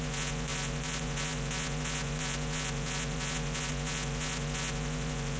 Soundscapes > Other
Light Pattern
Infra red recording of lights, recorded on zoom h2n.